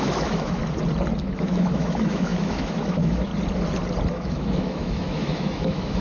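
Water rushing and splashing along the pram bow of a small SCAMP sailboat as it moves through shallow water.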